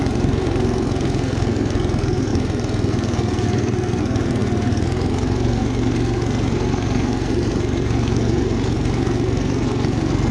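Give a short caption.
1972 Gravely Commercial 10A walk-behind tractor's 10 hp Kohler K241 single-cylinder engine running steadily under load while blowing snow.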